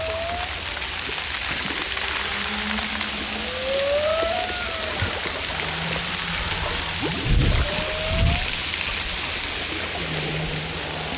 Humpback whales off Saint Paul
baleines à bosse au large de saint paul forte houle